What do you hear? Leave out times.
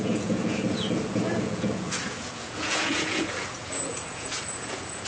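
Dishes and kitchenware clinking and knocking in scattered sharp strikes.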